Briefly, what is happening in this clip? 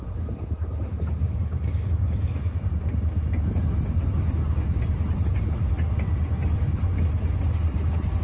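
Diesel-hauled freight train of tank cars rolling by on the Napoleon Defiance & Western.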